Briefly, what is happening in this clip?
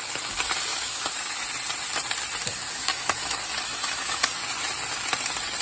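Shredded cabbage dropped into hot fat in a cast-iron skillet sizzles loudly as it hits.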